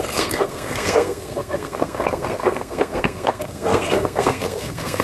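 Close-miked chewing of kimchi cheese tangsuyuk (batter-fried pork in sauce with melted cheese), with irregular crunches and clicks.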